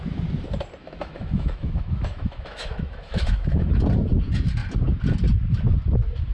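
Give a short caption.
Wind buffeting the microphone.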